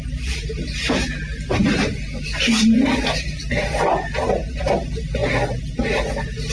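Hair being shaken out by hand and brushed through with a flat paddle brush: a run of about ten short, irregular swishing strokes.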